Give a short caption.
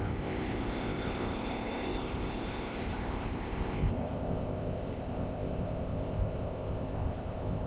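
Steady low rumble of road vehicles with wind noise on the microphone.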